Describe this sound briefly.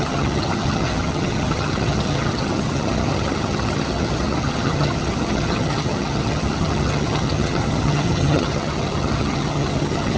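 Hot volcanic mud pot bubbling steadily, a continuous watery gurgle and hiss.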